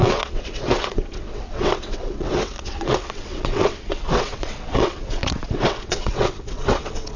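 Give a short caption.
Shaved ice crunching as a person bites off chunks and chews them: a rapid, unbroken run of crisp, loud crunches.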